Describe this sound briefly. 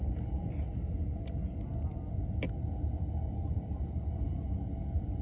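Tokaido Line commuter train running, heard from inside the carriage as a steady low rumble of wheels on the track.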